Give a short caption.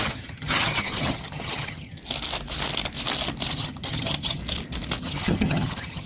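Packaging crinkling and rustling in irregular bursts as it is handled and opened.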